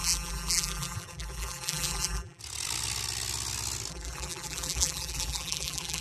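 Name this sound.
car engine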